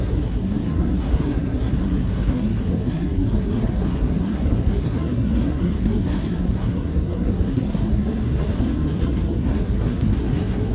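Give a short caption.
Steady low rumbling noise with no clear bird calls standing out.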